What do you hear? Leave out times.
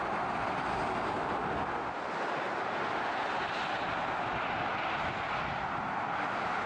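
Steady motorway traffic.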